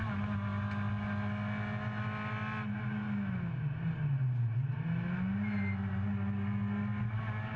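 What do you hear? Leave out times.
Citroën C2 GT's four-cylinder engine, heard from inside the cabin, running hard at high revs on track. Its pitch holds fairly steady.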